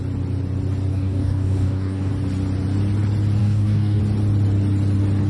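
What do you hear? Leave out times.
Jet ski engine running at a steady cruise, a low hum over water rushing past the hull as it moves through floodwater.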